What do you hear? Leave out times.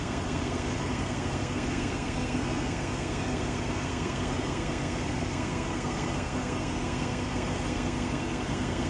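Steady machinery din of a ship's engine room: a constant drone over a fast, even low throb, unchanging throughout, with a couple of faint small clicks.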